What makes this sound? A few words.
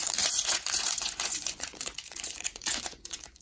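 foil wrapper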